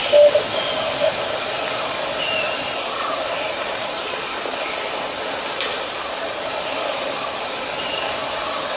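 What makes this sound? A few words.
bird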